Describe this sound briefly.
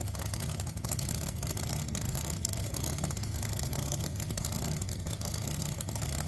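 Pro mod drag car's engine running loud and steady at the starting line.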